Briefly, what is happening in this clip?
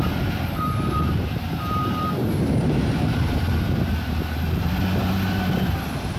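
Caterpillar 966H wheel loader at work: its diesel engine runs loud, rising and falling as the loader moves and lifts.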